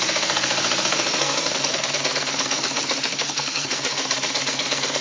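Single-cylinder model horizontal steam engine running fast on compressed air, a rapid, even stream of exhaust beats with a hiss of air, as the air blows the leftover water out of the engine. The beat slows slightly about a second in.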